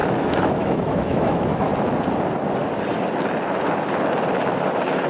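Sikorsky S-92 helicopter hovering, a steady rotor and turbine din mixed with wind on the microphone and the wash of surf.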